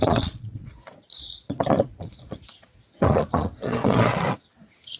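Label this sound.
knocks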